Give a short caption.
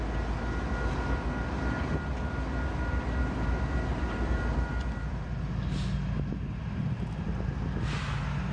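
Iowa Interstate GE ES44AC diesel freight locomotives passing and running, with heavy wind noise on the microphone.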